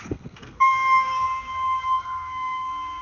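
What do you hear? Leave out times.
Electric ducted fan of an E-flite UMX Habu 28 mm micro RC jet whining.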